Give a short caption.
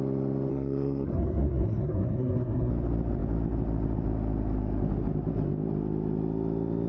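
2019 Yamaha MT-09's 847 cc inline-three engine through an Akrapovic carbon full-system exhaust with no dB killer, pulling and easing off through a run of bends. The engine note rises and falls, with sudden drops in pitch at the gear changes.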